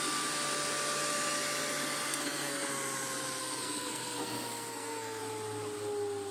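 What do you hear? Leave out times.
WPC door edge milling machine's cutter spindle running with a steady high whine over a rushing noise.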